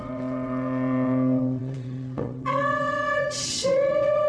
berlin, hobrechtstraße: mama bar - the city, the country & me: concert of ashia grzesik at mama bar
ashia grzesik - pay to be loved, live at mama
the city, the country & me: may 8, 2008